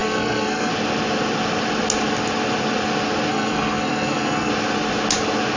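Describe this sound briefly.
Wire cutters snipping the excess leads of a freshly soldered electrolytic capacitor on a circuit board.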